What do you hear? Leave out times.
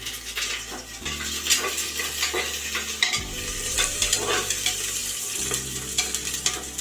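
Chopped onion sizzling as it fries in mustard oil in an aluminium pressure cooker, stirred now and then with a steel spatula that scrapes and clinks against the pot.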